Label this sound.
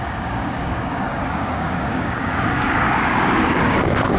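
road vehicle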